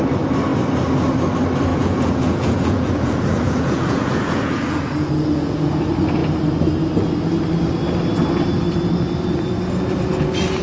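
Low-floor articulated electric trams rolling past on street track: a steady rumble of wheels on rail with a hum from the drive that strengthens partway through, over surrounding road traffic.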